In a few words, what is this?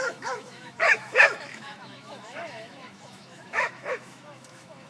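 dog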